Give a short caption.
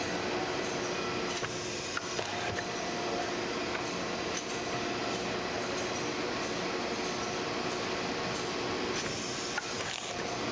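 Steady industrial machine noise from an automatic envelope-blank cutting press and the running plant around it: an even din with a few steady hums and faint ticks, and no single loud stroke standing out.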